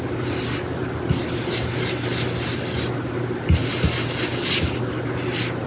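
Round ink-blending brush swirled over cardstock: faint, soft brushing and rubbing strokes on paper, with two light knocks a little past the middle.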